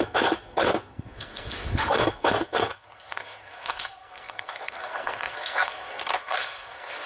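Airsoft rifle (Magpul PTS Masada AKM) firing single shots, about a dozen sharp cracks in quick succession over the first three seconds. Then one more crack, and lighter clicks and knocks as its magazine is swapped.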